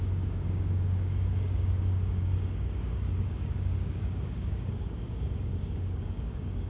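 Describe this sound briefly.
A steady low motor rumble, like a nearby vehicle's engine running.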